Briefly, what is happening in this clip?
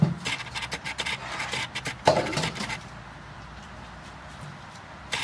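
Kitchen clatter: irregular knocks, taps and scrapes of pots, lids and utensils being handled.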